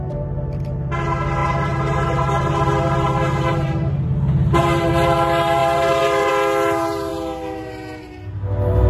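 Diesel freight locomotive horn (CP 7023) sounding two long chords over the low rumble of the approaching train. The pitch of the second blast sags toward its end, then the rumble of the train rolling past swells loudly.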